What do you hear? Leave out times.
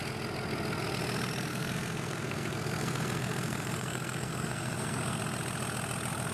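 English Electric Class 37 diesel locomotive's V12 engine idling while standing.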